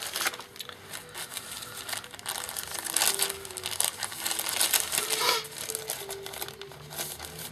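Clear plastic bag crinkling in irregular bursts as hands handle and fold it.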